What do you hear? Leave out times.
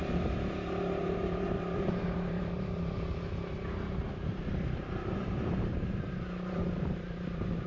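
Motorcycle engine running steadily while riding.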